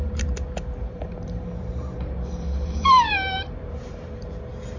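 Black British Shorthair kitten giving one short meow that falls in pitch, about three seconds in, after a few light clicks.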